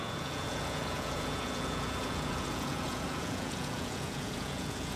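Winery grape press and its crush-pad machinery running: a steady low hum with an even hiss over it.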